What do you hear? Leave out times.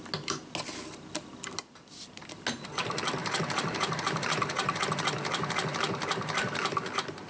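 Vintage Singer 201K hand-crank sewing machine stitching through leather: three spells of fast, even needle-and-gear clicking with a steady whir, with slower, quieter stretches between them.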